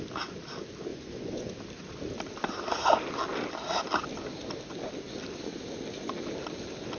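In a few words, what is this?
snow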